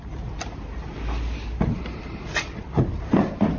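A handful of separate knocks and clunks, the loudest about three seconds in.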